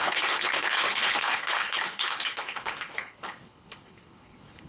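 Small audience applauding by hand, the clapping thinning to a few last claps and dying away about three and a half seconds in.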